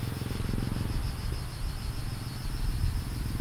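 A low, uneven rumble with a steady, pulsing chirr of insects above it.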